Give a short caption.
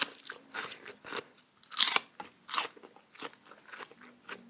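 Mukbang eating sounds: a person biting and chewing spicy papaya salad, a quick run of crisp crunches and wet chewing.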